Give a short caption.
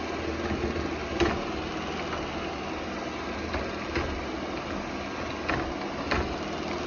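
Shark IQ Robot RV1001 robot vacuum running: a steady whir of its suction motor and brush roll, with several sharp clicks.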